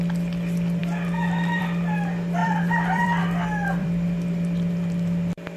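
A rooster crowing in the background, a drawn-out wavering call lasting about three seconds, over a steady low hum. The hum drops away abruptly near the end.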